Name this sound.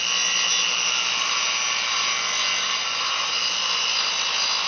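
miter saw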